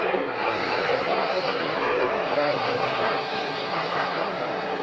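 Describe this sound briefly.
Boeing 787-8 Dreamliner's twin GE GEnx-1B turbofans at takeoff thrust as the airliner rolls, lifts off and climbs away. The jet noise is loud and steady.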